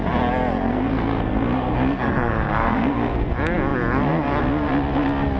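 Motocross dirt bike engine revving up and dropping back several times as the rider accelerates and shifts on a dirt track, heard close up from the rider's helmet.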